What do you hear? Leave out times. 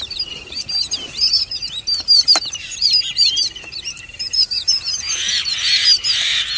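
A flock of yellow-billed babblers calling without pause in a dense stream of high chirps and chatter: mobbing calls at an Indian eagle-owl.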